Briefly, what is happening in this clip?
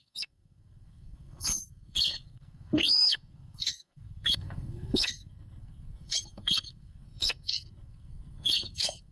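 Buff-banded rail (weris / sintaran sawah) calling over and over, a lure-call recording.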